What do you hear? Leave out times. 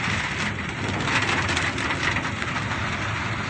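Car driving on a wet, waterlogged street, heard from inside the cabin: a steady low engine hum under a constant hiss of road and water noise, with a few faint knocks.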